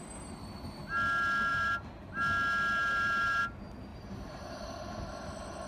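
Model Thomas the Tank Engine locomotive sounding its whistle twice, a short toot about a second in and a longer one right after, each a steady, even tone, over the low running noise of the garden train.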